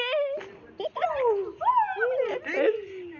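A person's voice singing a wordless tune, in long notes that slide up and down in pitch, with a wavering note at the start.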